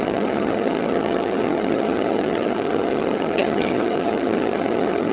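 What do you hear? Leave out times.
LeBlond gap-bed engine lathe running under power: a steady mechanical drone from the motor and headstock gearing, with a few faint ticks.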